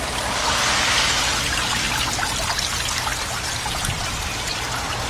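Water running and trickling steadily into a small garden pond, slightly louder about a second in, with faint scattered ticks of rain.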